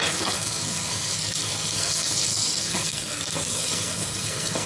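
Butter sizzling steadily as it melts on a hot nonstick dosa tawa, with a few light clicks.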